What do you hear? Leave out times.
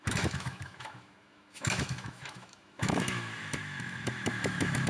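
Yamaha RX 135's single-cylinder two-stroke engine: two short bursts.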